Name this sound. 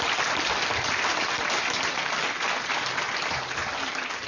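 applause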